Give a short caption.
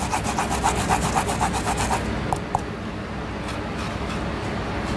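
A fresh root being grated on a flat metal grater with fine holes.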